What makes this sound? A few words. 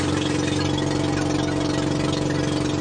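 boat engine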